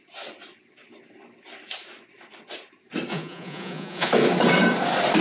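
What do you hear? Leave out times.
Home gym equipment being handled: faint scattered knocks.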